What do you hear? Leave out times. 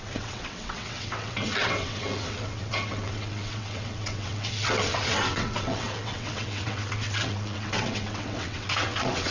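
Handling noise of a bandsaw tire being worked onto the upper wheel by gloved hands: irregular rubbing, rustling and light knocks and clicks against the wheel and cabinet, over a steady low hum.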